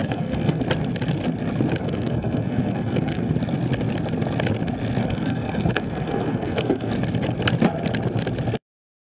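Mountain bike ridden fast over a dirt forest trail: wind buffeting the onboard camera's microphone, tyre noise, and frequent clicks and knocks as the bike rattles over bumps. The sound cuts off abruptly about eight and a half seconds in.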